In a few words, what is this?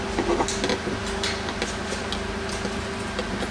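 budgerigar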